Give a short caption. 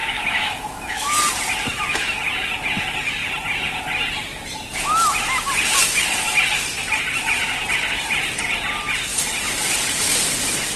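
Woodland birds chirping and calling in a busy chorus, with a high hiss that swells and fades several times.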